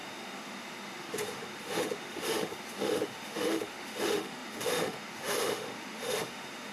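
Lathe toolbit scraping against spinning 2-inch bar stock on a 1937 South Bend lathe: about nine rhythmic rasping strokes, roughly one every half second or so, starting about one and a half seconds in over a low machine hum. The bit is scoring a line that marks where the next cut goes.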